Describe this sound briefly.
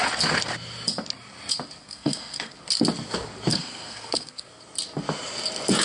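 Camera handling noise as it is carried indoors: rustling.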